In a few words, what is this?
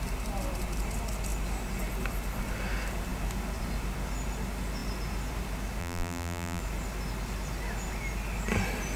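paintbrush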